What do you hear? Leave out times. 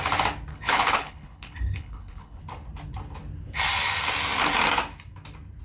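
Hand tools working on an AMC 4.2-litre straight-six engine during teardown: ratchet clicking and short bursts of metal-on-metal clatter.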